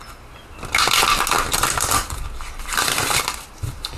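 Tarot cards being shuffled and handled: a run of rapid papery card flicks about a second in, lasting about a second, then a shorter run near the end.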